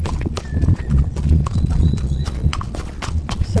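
A horse's hooves clopping on a dirt track as it is led at a walk, irregular strikes over a low rumble.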